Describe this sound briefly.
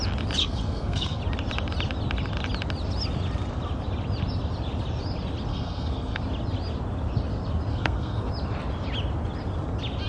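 Eurasian tree sparrows chirping at an evening roost in a hedge.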